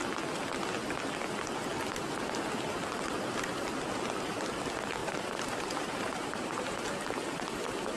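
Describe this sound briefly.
Light rain pattering: a steady hiss with many small, irregular clicks and taps throughout.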